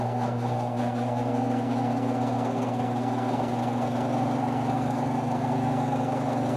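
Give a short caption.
Electric motor of a motor–generator test rig switched on with a steady electrical hum.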